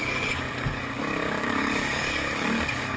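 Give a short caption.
Dirt bike engines running on a trail.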